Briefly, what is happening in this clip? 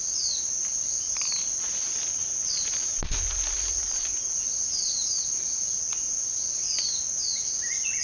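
Steady high-pitched chorus of forest insects.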